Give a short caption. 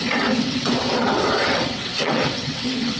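Galunggong (round scad) frying in a pan, sizzling with louder surges of spitting now and then. There are a few sharp clicks on top of the sizzle.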